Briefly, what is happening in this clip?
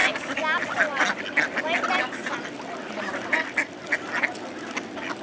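A large flock of mallard ducks quacking continuously, many calls overlapping, as they crowd the shore to be fed.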